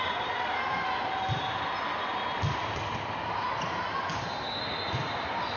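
A ball bouncing on a hard indoor court: about five dull thuds at uneven intervals, over a steady background of many voices.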